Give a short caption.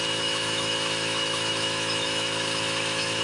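Pressure washer running steadily: a constant machine hum with a hiss over it, holding one pitch and level throughout.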